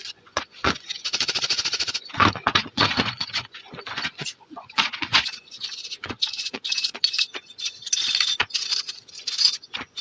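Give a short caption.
Brushes scrubbing the metal frame and slide of a .30 bore pistol wet with cleaning liquid: irregular scratchy strokes with small rattles of metal.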